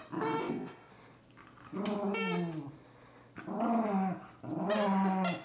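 West Highland white terrier growling at a toy ball, in about five bursts of a second or so each with short pauses between them: a play-fight growl at the ball.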